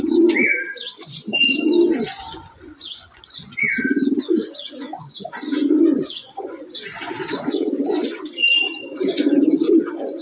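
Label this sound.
pigeon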